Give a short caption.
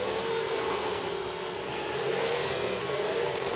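Several demolition derby cars' engines running hard and revving up and down as they ram one another, with the odd bang of a collision.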